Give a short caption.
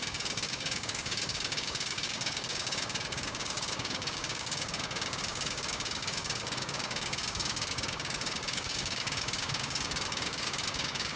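Allen Models Fitchburg Northern, a 7.5-inch gauge live steam 2-6-0 locomotive, running steadily under way, its exhaust beats coming in a fast, even rhythm.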